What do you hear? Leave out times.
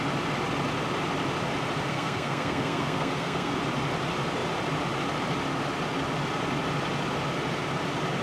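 Fire truck's diesel engine idling steadily.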